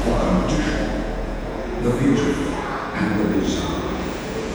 Hull, UK - The Deep ...
The Deep ... Hull ... introduction in the main hall ... open lavalier mics clipped to baseball cap ... all sort of noise ...